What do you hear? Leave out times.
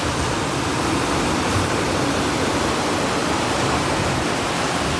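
Ocean surf breaking on a rocky, sandy shore.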